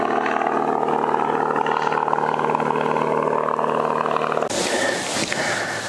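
A light propeller aircraft flying overhead: a steady engine drone with a propeller hum. It cuts off abruptly near the end and gives way to a steady hiss.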